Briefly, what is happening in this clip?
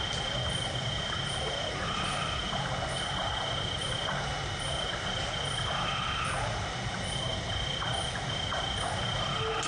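Bengal tiger roaring.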